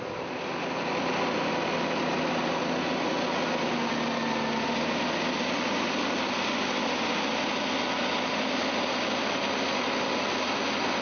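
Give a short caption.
Farm tractor engines running steadily under load while pulling soil-working implements through a field.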